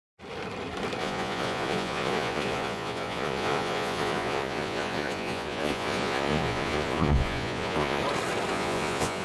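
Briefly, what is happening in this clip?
Wind-driven rain from a severe thunderstorm squall line washing steadily over a parked vehicle, heard from inside, with a few dull thumps against the body.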